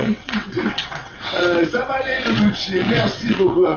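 Voices from a television playing in the room: French-language programme talk.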